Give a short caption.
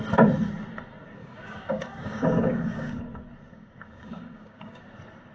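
Ice hockey play on a rink: skate blades scraping the ice and sticks and puck clacking.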